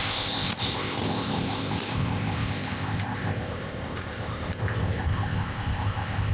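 A siren-like wail rising and falling quickly over and over, over a steady low hum, with a few faint clicks.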